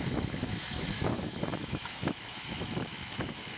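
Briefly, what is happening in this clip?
Wind buffeting the microphone of a bike-mounted camera while riding with a group of road cyclists: loud, gusty rushing with irregular low thumps.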